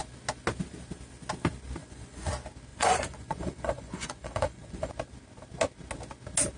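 Hands handling an Ethernet cable and plugging it into the WAN port of a Zyxel Multy M1 (WSM20) mesh router: scattered small clicks, taps and scrapes of plastic, with a sharper click about six and a half seconds in.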